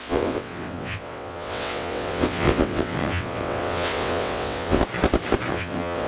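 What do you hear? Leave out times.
Firework display: a rapid, uneven run of bangs from aerial fireworks launching and bursting, over continuous crackling and hissing.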